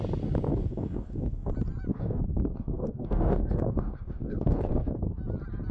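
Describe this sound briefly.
Geese honking: many short honks and clucks in quick succession.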